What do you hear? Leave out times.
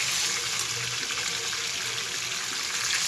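Whole marinated chicken frying in hot oil in a nonstick pan.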